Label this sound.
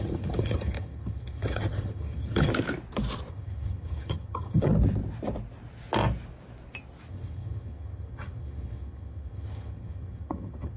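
knife scraping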